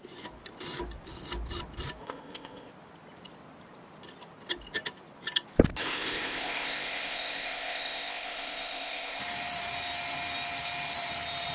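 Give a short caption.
Steel flat bar clanking as it is clamped into a bench vise.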